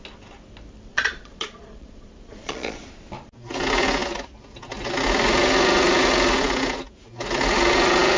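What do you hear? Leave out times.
1952 Singer 15-91 sewing machine stitching a straight seam through two pinned layers of quilting cotton.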